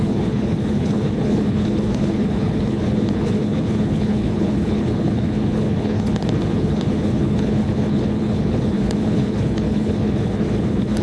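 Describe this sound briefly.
Inside the cabin of an Embraer E190 taxiing: its two GE CF34-10E turbofan engines run at taxi power as a steady hum with a constant low drone.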